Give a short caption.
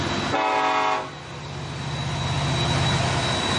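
Diesel freight locomotive's multi-note horn sounding the grade-crossing pattern.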